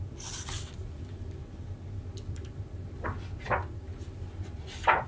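Pages of a hardcover picture book being turned: faint paper rustling, with a few short light clicks about three, three and a half and five seconds in.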